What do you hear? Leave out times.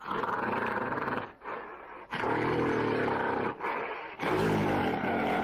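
Gorilla vocalising. A quick run of short calls gives way to several long, loud calls.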